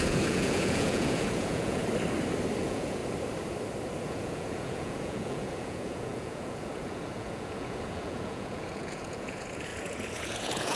Ars-en-Ré, France - Waves wheeling
On a pier, it's a strong high tide. Big waves are rolling and wheeling along the jetty.
20 May 2018, 21:00